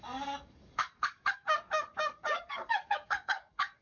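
Domestic turkey gobbling: a short opening call, then a rapid run of about a dozen quick notes at about four to five a second.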